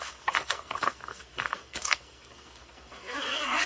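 Small crinkling rustles and clicks of a zippered fabric tote being handled and turned over, with a longer soft rustle near the end.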